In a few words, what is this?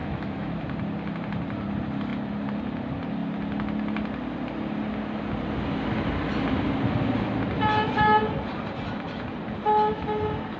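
vehicle horn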